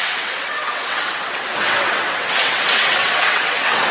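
Sharp crack of a hockey stick or puck striking on the rink right at the start, then a few more knocks and clatters about two and a half to three seconds in, over the steady hiss of skates and arena noise.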